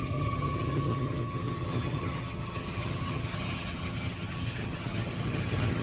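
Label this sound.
freight train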